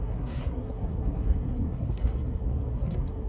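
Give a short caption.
Steady low road and engine rumble inside a moving car's cabin.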